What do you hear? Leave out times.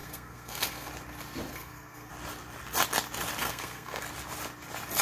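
A paper tissue being crumpled and torn by hand.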